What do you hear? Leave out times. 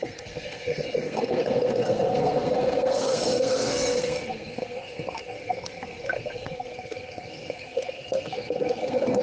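Scuba diver breathing through a regulator underwater.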